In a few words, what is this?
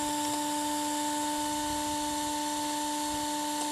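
motor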